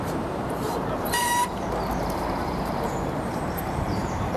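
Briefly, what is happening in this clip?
Steady road and traffic noise heard from a moving bicycle.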